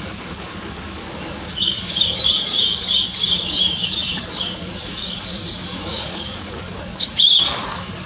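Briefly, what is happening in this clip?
Birds chirping.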